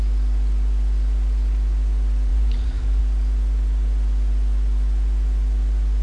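Steady low electrical hum with a stack of evenly spaced overtones: mains hum picked up in the recording.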